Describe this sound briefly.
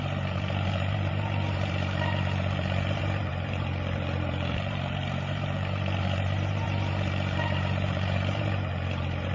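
An engine running steadily at an even pitch.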